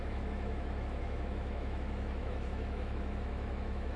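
BG825 motor grader's diesel engine running steadily, a continuous low rumble with a steady hum over it.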